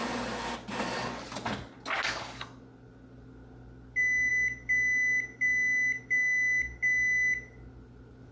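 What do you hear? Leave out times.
Epson WorkForce WF-3620 inkjet printer malfunctioning.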